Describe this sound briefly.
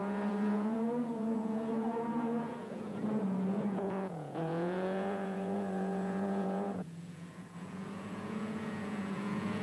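Rally car engines running at high revs, the note rising and falling through the gears as the cars take a corner on a dirt stage. The sound changes abruptly several times from one car to the next.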